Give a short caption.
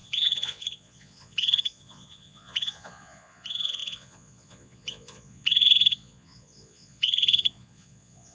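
Female canary calling.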